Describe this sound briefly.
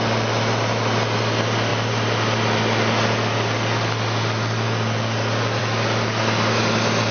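Airliner cabin noise in flight: a steady low engine drone with two constant pitches over an even rush of airflow, heard from inside the cabin.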